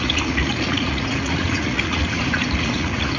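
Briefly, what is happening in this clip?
Reef aquarium's circulating water: a steady trickle with small drips, over a low steady hum from the tank's pump.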